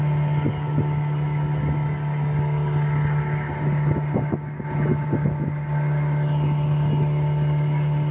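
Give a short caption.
A tour boat's engine running at a steady, unchanging pitch, with water slapping against the hull now and then and some wind on the microphone.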